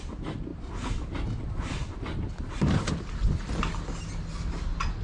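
Handling noise from an inflatable dinghy and its fabric floor cover being pulled about. There is one sharp knock about two and a half seconds in and a few lighter clicks, over a low rumble, with a faint steady hum for a couple of seconds after the knock.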